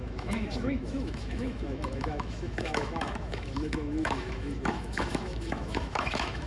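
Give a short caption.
One-wall paddleball rally.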